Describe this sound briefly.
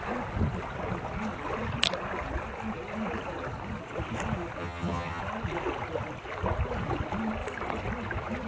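Water pouring out of a culvert into a canal, a steady even rush, with a couple of short clicks.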